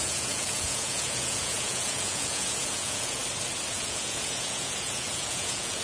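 Heavy monsoon rain falling steadily: an even, dense hiss with no separate drops standing out.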